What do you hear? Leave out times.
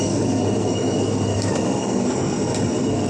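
Bombardier CRJ-700's twin GE CF34 turbofans heard from inside the cabin, running at a low steady hum.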